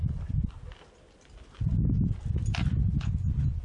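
Wind buffeting the microphone of a handheld voice recorder: loud, low rumbling gusts that ease off for about a second, then come back stronger.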